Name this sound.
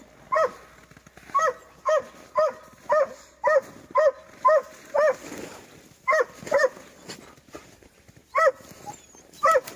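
dog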